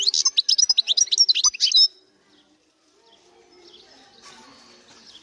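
European goldfinch singing a fast twittering burst of high, sweeping notes for about two seconds, which then stops abruptly, leaving only faint background noise.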